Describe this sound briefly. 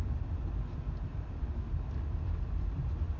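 A steady low rumble, with nothing else standing out above it.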